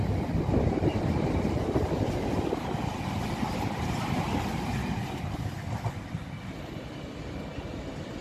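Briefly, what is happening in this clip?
Diesel freight train approaching and passing.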